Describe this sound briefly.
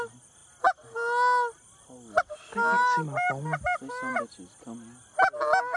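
Canada geese honking at close range in an irregular run of calls. Several drawn-out honks are mixed with quick short clucks, the chatter of a flock coming in to land.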